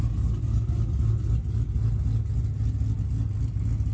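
Truck engine running with a deep, steady rumble.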